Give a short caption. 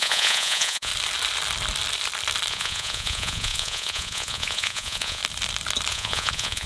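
Ginger paste with dried red chillies, bay leaves and panch phoron sizzling and spitting in hot oil in a kadai: a dense, steady crackling hiss, the tempering stage of cooking khichuri.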